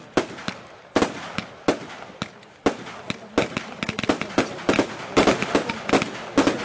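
Firework battery firing shot after shot: sharp bangs of launches and bursting stars, a few spaced out at first, then coming much faster and louder from about two and a half seconds in.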